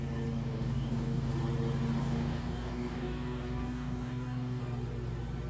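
Engine of a Gravely stand-on commercial mower running at steady cutting speed while it mows long, thick grass. Its note shifts slightly lower partway through.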